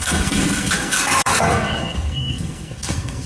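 Mashed potatoes being thrown and splattering against a glass-covered painting, heard in news footage: an irregular clatter with several sharp knocks. A thin high tone sounds from about halfway through.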